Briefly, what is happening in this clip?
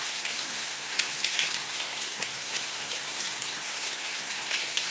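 Steady rain falling on a wet concrete yard and puddles: an even hiss dotted throughout with the small sharp hits of individual drops.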